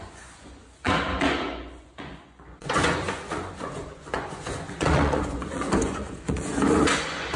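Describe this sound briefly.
Commercial flushometer toilet flushing: a loud rush of water swirling down the bowl, coming in several surges with short breaks between them.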